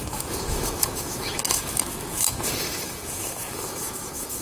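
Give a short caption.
Gloved hands working a plastic cartridge oil filter housing cap while its main gasket is swapped: rubbing and handling noise with scattered sharp plastic clicks and knocks.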